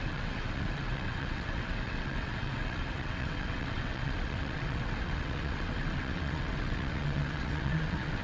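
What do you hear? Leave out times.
Fire apparatus engines running steadily at the fire scene: a continuous low engine hum with an even background rush.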